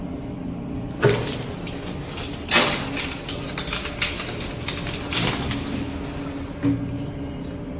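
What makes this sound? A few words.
handling noise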